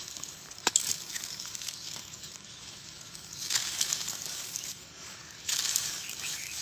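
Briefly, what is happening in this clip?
Dry, dusty sand clumps crushed and crumbled between bare hands.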